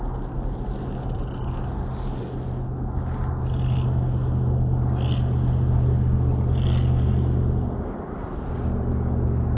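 A low, steady engine drone with several stacked hum tones sets in just after the start and grows slightly louder. It drops out briefly about eight seconds in, then returns, with a few faint scattered clicks over it.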